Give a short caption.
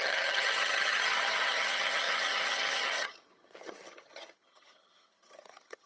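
Cordless drill driving a 4½-inch star-drive wood screw into a green treated 4x4 without pre-drilling. A short first burst of driving speeds up and slows.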